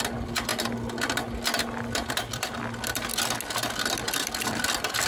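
A bicycle rolling along a paved path, rattling and clicking: sharp, irregular clicks several times a second over a low steady hum.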